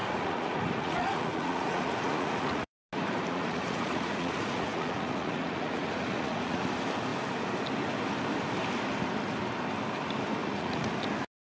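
Wind rushing over the microphone with waves washing, a steady hiss with no engine tone. It cuts out to silence briefly about two and a half seconds in and again near the end.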